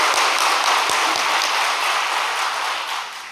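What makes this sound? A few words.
applause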